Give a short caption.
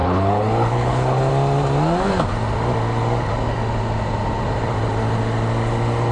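Yamaha YZF-R6 sport bike's inline-four engine, heard from the bike.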